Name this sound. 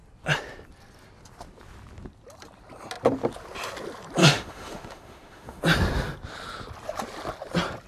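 fish splashing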